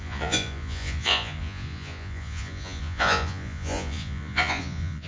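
Metal utensils clinking against a pot and dishes as soup is served: four separate sharp clinks.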